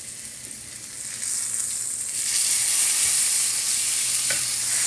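Flat iron steak frying in butter in a cast iron skillet: a steady sizzle that grows louder about two seconds in.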